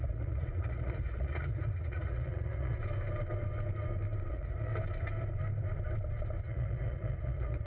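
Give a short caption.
Peugeot 207 rally car driven hard on a dirt road, heard from inside the cabin: a steady, loud engine note whose pitch rises and falls gently, over a heavy low rumble, with a few sharp clicks.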